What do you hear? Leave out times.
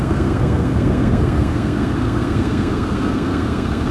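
Steady low rumble of wind buffeting the microphone, with quad-bike (ATV) engines running.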